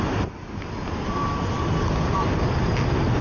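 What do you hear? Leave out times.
Road traffic.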